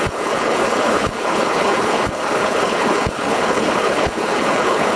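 Cabin noise inside an off-road race truck under way: steady engine, wind and tyre noise. A faint regular tick sounds about once a second.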